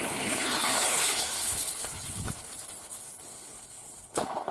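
Fuse of a cube-shaped firecracker (Kubi) hissing as it sprays sparks, the hiss fading over a few seconds, then a single sharp bang as the firecracker goes off near the end.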